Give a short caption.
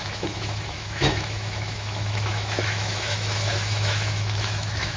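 Tauchu sauce with onions and chillies bubbling and sizzling in a wok as a wooden spatula stirs through it, with a couple of light knocks of the spatula against the pan and a steady low hum underneath.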